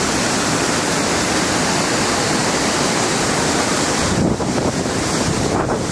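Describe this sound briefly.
Mountain waterfall cascading down a rocky gully: a steady rush of falling water, with wind on the microphone.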